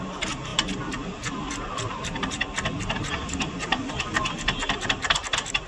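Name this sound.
hand tools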